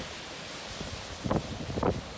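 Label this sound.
ocean waves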